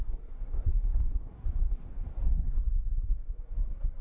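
Air buffeting the microphone: a loud, uneven low rumble that comes and goes in gusts.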